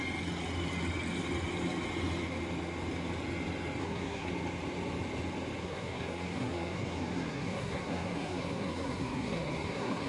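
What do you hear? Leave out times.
Tracked rice combine harvester running steadily at working speed, a constant engine hum with the clatter of its cutting and threshing machinery.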